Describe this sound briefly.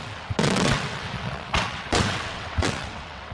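Daytime fireworks.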